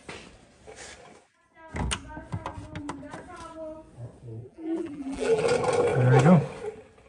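Indistinct human voice, drawn-out and unclear, loudest past the middle, with a sharp click about one and a half seconds in.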